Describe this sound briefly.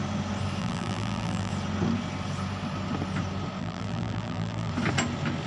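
Crawler excavator's diesel engine running steadily, with several sharp metal clanks from the steel track links and bucket while the thrown track is being refitted.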